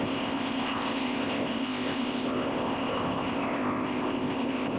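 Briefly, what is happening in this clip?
Jet airliner engine noise, loud and steady.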